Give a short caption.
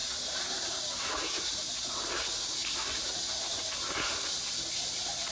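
A person slurping and chewing thick rice noodles.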